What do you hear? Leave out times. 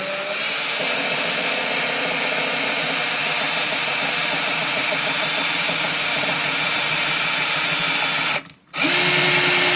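Black+Decker cordless drill boring through the wooden top of a hollow archtop guitar body.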